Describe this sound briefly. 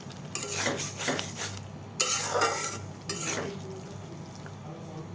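Metal spoon stirring and scraping instant noodles in a wok of simmering spicy sauce, in irregular bouts of wet scraping with sharp clinks against the pan, over a steady low hum.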